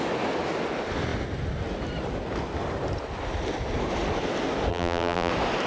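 Ocean surf breaking and washing up a sand beach, with wind buffeting the microphone.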